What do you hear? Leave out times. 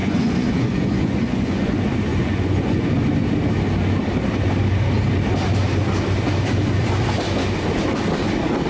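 Passenger train coach running at speed, heard from inside: a steady, deep noise of wheels on the rails and the coach body, with no let-up.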